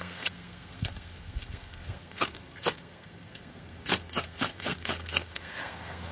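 A fire starter struck against its striker to throw sparks onto dry juniper-bark tinder. It makes short, sharp scrapes: two about two seconds in, then a quick run of about seven. Before that, dry twigs snap faintly as they are set in place.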